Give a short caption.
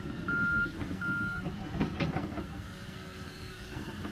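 John Deere 210G excavator's diesel engine running steadily.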